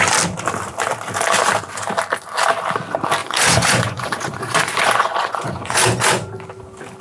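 Packaging being handled as parts are unwrapped: irregular crinkling, rustling and crackling of wrapping material, in short separate bursts.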